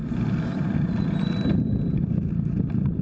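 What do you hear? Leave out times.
Wind rumbling on the microphone of a bike-mounted camera while riding, with road traffic around.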